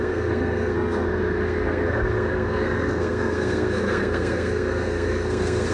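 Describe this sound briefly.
Steady electrical hum of a standing ET127 series electric train's onboard equipment: a low drone under several steady tones, with no change in pitch.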